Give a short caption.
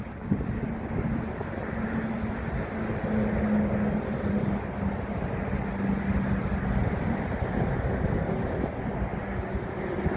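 Wind buffeting the microphone over the steady rumble of airliners taxiing at the airport.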